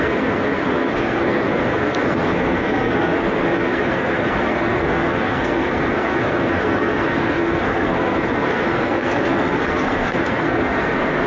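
Steady background hiss of room noise with no speech, broken only by a few faint soft ticks.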